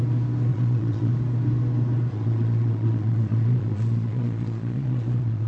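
Steady low machine hum in a small laundry room, fading near the end.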